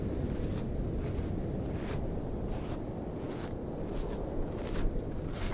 chesil cove, Portland, Dorset, UK - chesil cove
27 December, ~13:00